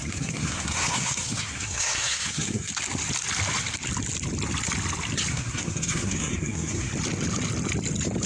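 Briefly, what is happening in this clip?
Wind buffeting the microphone on open sea, with choppy water sloshing around a small outrigger boat.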